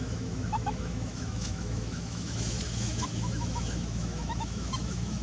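Outdoor background with a steady low hum and a few faint, short, high chirps scattered through it.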